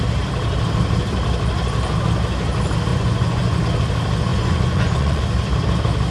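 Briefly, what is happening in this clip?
A semi truck's diesel engine running steadily while hooked to a pulling sled.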